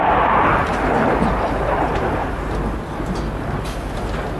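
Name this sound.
jet engine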